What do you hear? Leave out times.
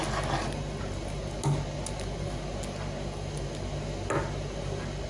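Metal spoon stirring thick moi moi batter in a stainless steel pot: soft squelching, with about five sharp clinks as the spoon knocks against the pot.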